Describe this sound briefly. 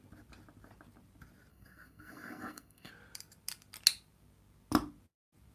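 Pen scratching on notebook paper while writing a note, faint and on and off.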